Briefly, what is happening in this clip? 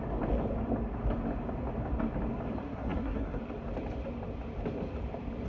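Diesel railcar running along the track, a steady rumble of engine and wheels with scattered clicks of the wheels over rail joints.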